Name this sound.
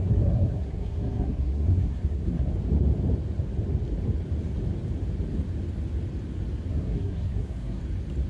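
thunder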